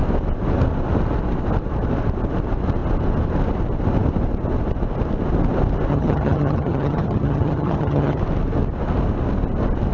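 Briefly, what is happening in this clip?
Suzuki DR650 motorcycle ridden at highway speed: a steady rush of wind over the helmet camera's built-in microphone, mixed with engine and road noise.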